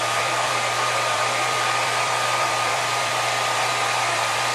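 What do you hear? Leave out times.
Electric hair dryer blowing steadily, with a constant hum under its rushing air, drying a cat's fur.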